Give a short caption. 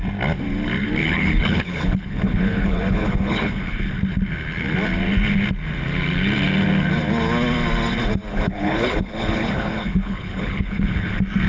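Motocross bike engine running hard at racing speed, its pitch rising and falling as the rider works the throttle and gears, heard through the rider's helmet camera.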